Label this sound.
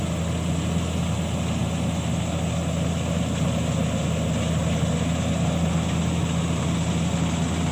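combine harvester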